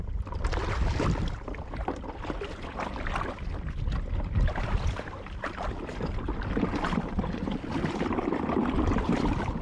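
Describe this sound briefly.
Plastic toy truck and trailers pushed through shallow stream water, with steady splashing and sloshing and many small clicks and rattles from the plastic toys and gravel.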